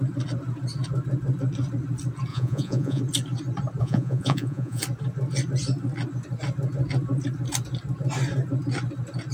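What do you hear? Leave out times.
Close-mouthed chewing of crisp raw cucumber.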